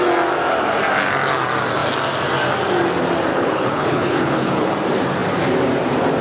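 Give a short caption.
A field of Thunder Car stock cars racing in a pack, many engines running hard at once. Their pitches slide up and down, overlapping as cars pass close by.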